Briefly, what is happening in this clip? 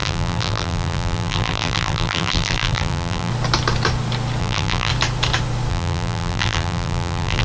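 Typing on a computer keyboard: irregular bursts of quick keystrokes separated by short pauses, over a steady low hum.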